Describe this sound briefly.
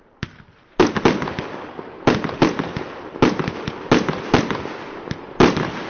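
Aerial fireworks going off.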